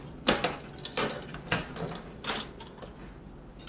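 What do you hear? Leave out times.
Scattered small clicks and taps of a screwdriver and screws against a plastic graphics-card fan shroud as a fan is unscrewed from it.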